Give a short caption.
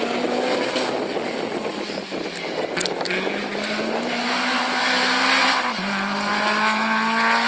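Two Renault Clio rally cars driving past one after the other at full throttle, their four-cylinder engines revving up and dropping back with each gear change.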